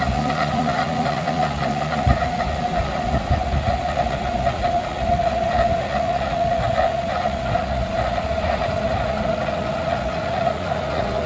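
Fairchild-Hiller FH1100 helicopter winding down after engine shutdown. The Allison 250 turboshaft's whine falls slowly in pitch while the main and tail rotors coast to a stop.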